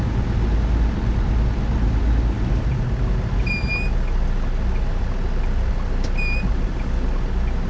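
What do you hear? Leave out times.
Inside a semi-truck's cab while driving in heavy rain: the steady drone of the engine mixed with road and rain noise.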